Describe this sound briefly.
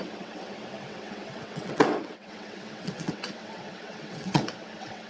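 Kitchen knife cutting down through a peeled wax gourd onto a plastic cutting board.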